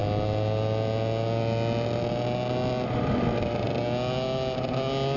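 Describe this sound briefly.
100cc two-stroke kart engine at race speed, heard from the driver's seat.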